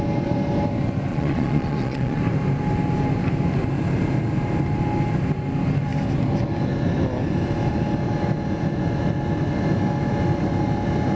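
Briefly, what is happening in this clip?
Airbus A340 jet engines running steadily, heard from inside the passenger cabin as the airliner rolls on the ground: a dense low rumble with a steady whine of several tones.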